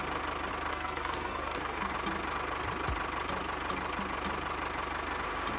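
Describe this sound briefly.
Diesel tractor engine running steadily at a low, even pace with a regular knock.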